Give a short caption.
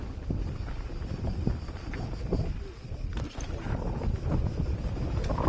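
Rocky Mountain 790 MSL mountain bike running fast down a dirt trail: wind buffeting the chest-mounted action camera's microphone, with tyre noise and frequent short knocks and rattles as the bike goes over bumps.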